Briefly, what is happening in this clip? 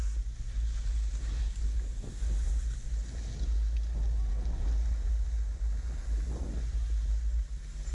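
Wind buffeting the microphone of a camera worn while skiing, a steady low rumble, with skis hissing and scraping over packed snow.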